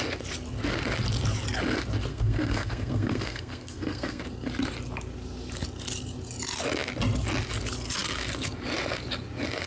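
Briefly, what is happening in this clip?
Close-up biting and chewing of frozen carbonated ice pillow, a crisp, irregular crunching that runs on throughout.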